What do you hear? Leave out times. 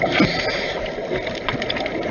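Scuba diver's regulator breathing heard underwater.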